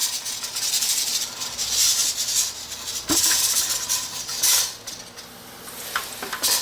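A stainless-steel pressure cooker being moved off the stove and set down in a steel sink, with clanks of metal pot and lid about two, three and four and a half seconds in. A steady hiss runs under it and drops away about five seconds in.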